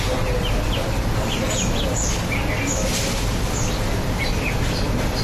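A loud low thump at the very start that dies away over about a second, then faint outdoor background with small birds chirping now and then.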